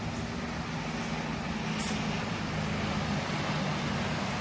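Steady low outdoor rumble with a faint continuous hum, with no single clear event standing out.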